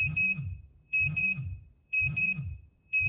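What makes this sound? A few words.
Geiger counter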